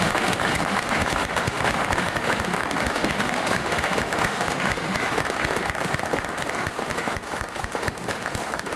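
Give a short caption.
Audience applauding.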